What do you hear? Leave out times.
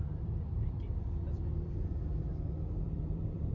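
Car driving along a paved road, heard from inside the cabin: a steady low rumble of engine and tyres. Faint voices are heard in the background.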